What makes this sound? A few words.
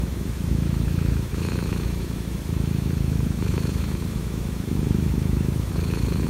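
cat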